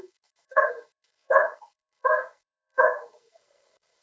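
A dog barking in a steady series, five short barks about three quarters of a second apart, faint.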